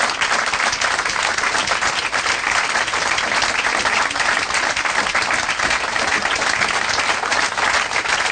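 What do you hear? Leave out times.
A seated audience applauding together, dense steady clapping that breaks out all at once and keeps going without letting up.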